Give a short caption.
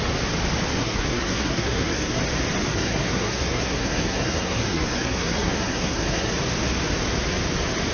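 Steady rush of water flowing out of a dam's outlet and over rocks, an even noise without a break.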